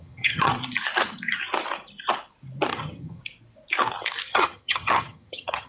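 Block ice coated in matcha powder being chewed close to the microphone: a quick, uneven run of crisp crunches, about three a second.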